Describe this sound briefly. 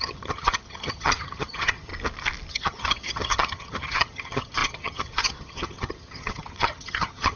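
Close-miked chewing of king crab meat.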